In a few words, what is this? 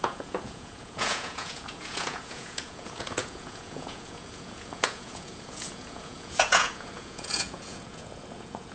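saucepan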